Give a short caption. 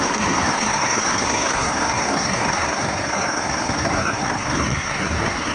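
Scania R450 tractor unit's 13-litre inline-six diesel idling steadily.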